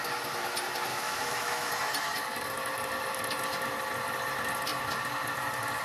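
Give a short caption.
Small electric oil transfer pump running steadily with an even hum, pumping automatic transmission fluid from a can into the transmission. A few light ticks sound now and then.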